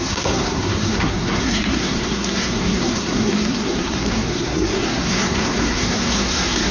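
Sliced onions sizzling in hot oil in a steel wok, stirred with a long metal spatula that scrapes and ticks against the pan, over a steady low hum.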